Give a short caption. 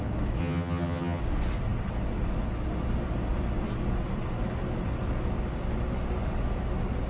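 A city transit bus under way, heard from inside the passenger cabin: steady engine and road noise, heavy in the low end. A faint hum rises and falls in pitch as the bus speeds up and slows.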